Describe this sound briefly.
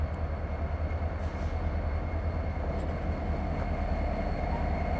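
Freight train led by two diesel-electric locomotives, an EMD SD70M-2 and an EMD SD75I, approaching slowly and drawing alongside.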